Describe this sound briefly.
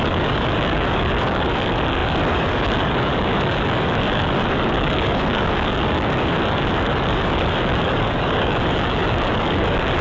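Loud, steady rush of airflow on the microphone of a Let L-33 Solo glider being towed aloft, an even wind noise with no rise or fall.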